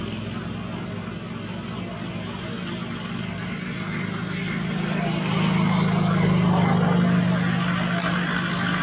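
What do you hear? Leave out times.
Motor vehicles passing one after another.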